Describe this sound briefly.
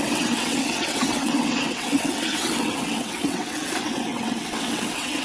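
Hand milking: jets of milk squirting from a cow's teats into a plastic bucket, going on steadily.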